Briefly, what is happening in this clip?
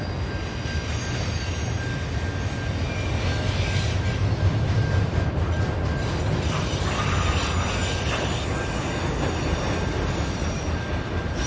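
Autorack freight cars rolling past close by: a steady low rumble of wheels on rail, with a thin steady high squeal from the wheels and brief sharper squeals now and then.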